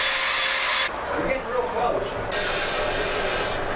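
Welding arc crackling and hissing as a cover pass is laid on a steel exhaust pipe. It sounds in two stretches: the first stops about a second in, and the second starts about two and a half seconds in and stops just before the end.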